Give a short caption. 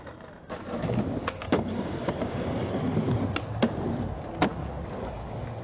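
Skateboard wheels rolling on pavement, with repeated sharp clacks of the board popping and landing.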